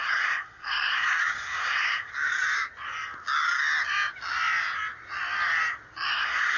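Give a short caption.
Crows cawing.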